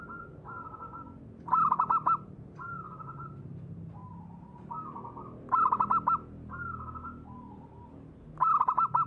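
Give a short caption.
Zebra dove (local perkutut) singing.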